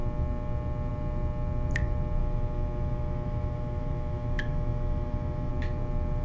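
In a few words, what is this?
dripping tap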